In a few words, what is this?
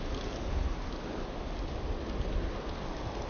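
wind noise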